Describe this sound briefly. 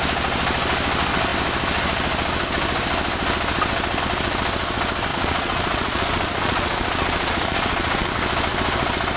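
Portable band sawmill running, its engine chugging steadily with a fast even beat.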